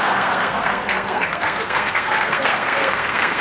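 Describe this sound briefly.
Comedy club audience applauding after a punchline, the clapping breaking out suddenly and keeping up steadily.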